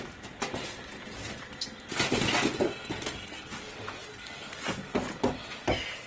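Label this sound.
wood fire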